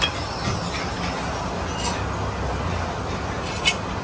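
A few light clicks and knocks of steel core laminations and a wooden clamp being handled while a welding transformer is assembled, the sharpest click near the end, over a steady background of low hum and noise.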